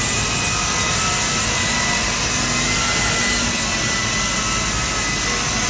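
Small electric RC scale helicopter (a size-300 RAH-66 Comanche build) in low flight: the steady whir of its five-blade main rotor and the high whine of its electric motors.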